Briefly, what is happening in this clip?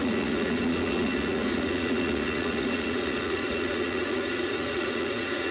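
Space Shuttle solid rocket booster burning during ascent, picked up on the booster itself.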